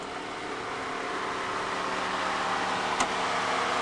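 Merkur XR4Ti's four-cylinder engine idling with the hood open after a high-speed pass, with a steady hiss over a low hum that grows slowly louder, and a single sharp tick about three seconds in.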